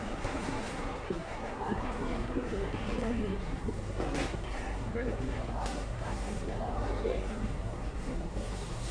Court-St.-Étienne, Belgique - At the supermarket
At the local supermarket, called intermarché. Entering the supermarket, cutting a huge bread and three persons paying at the cashier.